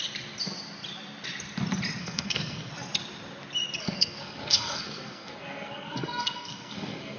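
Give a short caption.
Basketball game on an indoor hardwood court: the ball bouncing and sneakers squeaking briefly on the floor.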